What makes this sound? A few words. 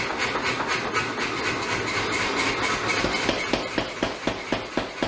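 power hammer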